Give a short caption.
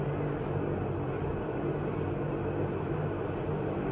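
Pilatus Railway rack railcar climbing under power: a steady hum of its electric traction motors and cogwheel drive at a constant pitch, over running noise.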